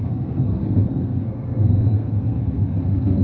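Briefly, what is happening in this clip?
Steady low rumble of an intercity train running, heard from inside the passenger carriage as wheels roll on the rails.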